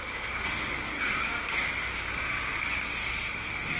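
Indoor ice rink ambience: skate blades gliding and scraping on the ice over a steady low hum and hiss.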